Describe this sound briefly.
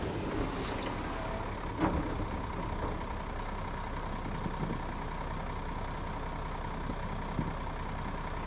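Vehicle motor running steadily.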